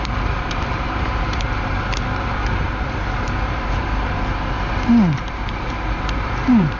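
A man biting into and chewing a large paper-wrapped food, with faint crinkles of the paper wrapper, over a steady low mechanical hum. Twice, about four and a half and six and a half seconds in, he lets out a short falling 'mmm' of enjoyment.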